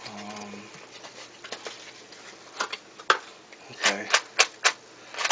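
Sharp plastic clicks and clacks as a new AIII-f 3x3 speedcube is taken from its cardboard box and its layers are turned, sparse at first and then in quick clusters in the second half. A brief low hum sounds about half a second in.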